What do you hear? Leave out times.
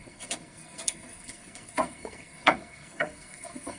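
Bamboo pole knocking and tapping against a woven bamboo wall.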